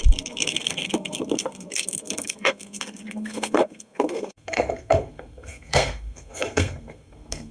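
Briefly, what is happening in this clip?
Hard plastic clicks, taps and scrapes from a screwdriver and hands working on the case of a Panasonic RC-70 spherical clock radio during reassembly.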